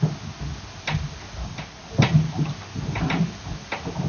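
A few faint, irregular clicks and soft knocks over quiet room tone, loudest a little after two seconds in.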